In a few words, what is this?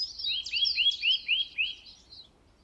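bird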